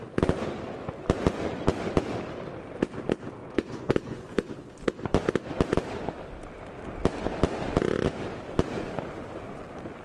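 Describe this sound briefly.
Albert Feuerwerk 'King of Bling' firework battery (100 shots, 25 mm calibre) firing: a rapid, irregular string of sharp launch reports and bursting shells, with a rushing hiss between them.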